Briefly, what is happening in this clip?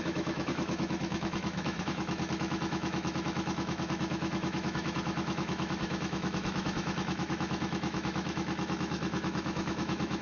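Nitromethane-fuelled Top Fuel Harley V-twin drag-bike engine idling loud and steady as a rapid, even string of sharp firing pulses, like machine-gun fire, between its burnout and its launch.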